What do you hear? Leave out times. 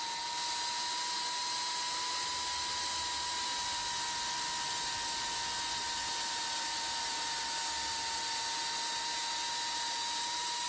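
Geprc Cinelog 35 FPV drone's brushless motors and propellers whining steadily in fast forward flight, over a rushing hiss.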